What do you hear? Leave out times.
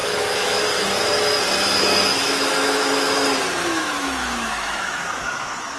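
Eureka Victory upright vacuum cleaner running steadily over rug and carpet.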